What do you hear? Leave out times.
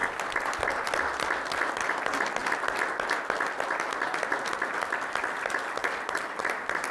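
Audience applauding.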